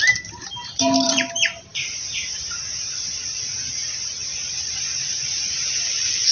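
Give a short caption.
Birds chirping.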